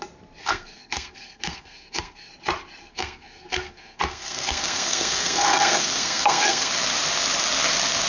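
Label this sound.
frying pan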